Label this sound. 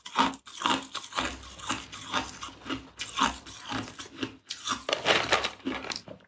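ice chewing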